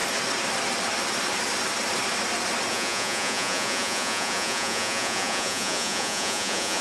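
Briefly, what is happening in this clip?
Rotary bottle filler running at speed on a 36,000-bottle-per-hour glass-bottle line: a steady, loud hiss and whir with a high whine held through it.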